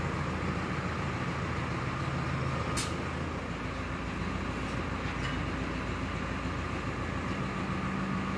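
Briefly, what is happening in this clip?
Tractor engine running steadily at an even speed while farm implements are moved into the garage.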